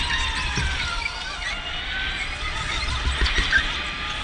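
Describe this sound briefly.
Electric go-karts lapping an indoor track.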